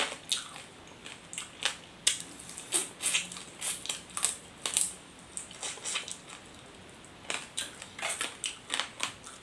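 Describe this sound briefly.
Close-up eating sounds: a grilled prawn's head and shell being cracked by hand and chewed, in irregular crunches and crackles.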